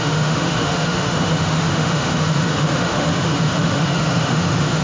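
Old commercial steam boiler's burner firing, a steady roar of flame and combustion blower with a strong low hum, as it runs on its heating cycle after its one-minute purge.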